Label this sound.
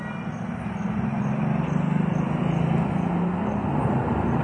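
thunder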